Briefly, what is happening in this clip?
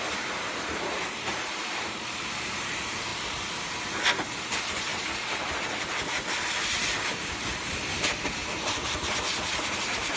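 Blow dryer blowing air steadily on a wet dog's coat: an even hiss with a faint motor hum underneath, with a few brief knocks. It starts and stops abruptly.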